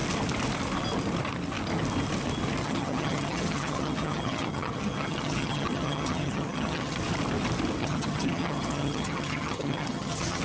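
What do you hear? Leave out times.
Herrenknecht tunnel boring machine's cutter wheel grinding through the shotcrete face of the tunnel portal: a steady, loud rumble with a constant crackle of crumbling concrete and rock pouring down.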